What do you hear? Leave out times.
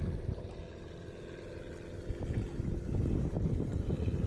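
Wind buffeting the microphone in a low rumble, over a faint steady engine hum.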